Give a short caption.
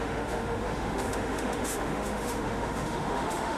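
A Т-150К tractor's ЯМЗ-236 V6 diesel engine running steadily at idle, warming up, with a few light clicks part-way through.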